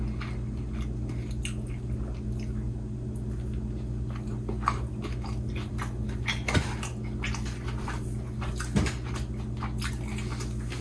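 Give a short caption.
A person chewing and biting fast food with mouth sounds and small irregular crunches, a few of them louder, over a steady low hum.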